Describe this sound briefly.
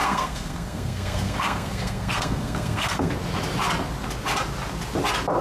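Bristle brush scrubbing oil paint onto a stretched canvas.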